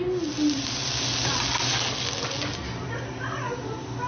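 Food sizzling in a hot pan, with crackles. The sizzle starts suddenly about a third of a second in and fades out before the end.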